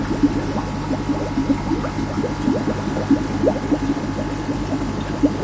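Aquarium water bubbling and gurgling: a dense run of small, quick, irregular blips over a steady low hum.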